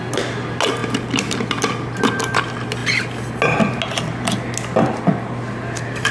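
Ice clinking in a stainless-steel water bottle and its plastic screw cap being fitted and turned: a scattered run of sharp clicks and knocks.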